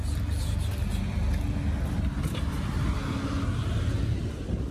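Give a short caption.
Steady low rumble of a motor vehicle.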